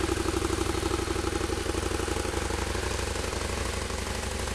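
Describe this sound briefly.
2009 Harley-Davidson V-Rod Muscle's liquid-cooled V-twin idling steadily through its factory exhaust, a fast, even pulse that sounds very weak.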